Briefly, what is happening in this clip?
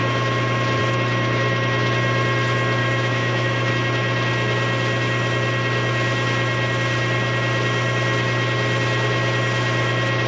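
Metal lathe running steadily, a hum with a steady whine over it, spinning a piston wrist pin in its chuck while the pin is polished with fine emery cloth.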